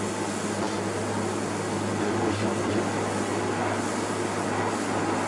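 Karcher pressure washer running steadily: the motor and pump hum low under the hiss of the high-pressure water jet spraying a plastic sun lounger.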